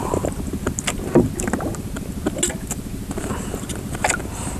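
A few faint, sharp clicks and knocks aboard a small fishing boat, over low background noise; the loudest is about halfway through.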